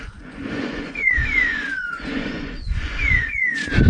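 High whistled notes falling in pitch, in pairs that repeat at an even pace about every two seconds, over footsteps crunching through dry leaves and undergrowth.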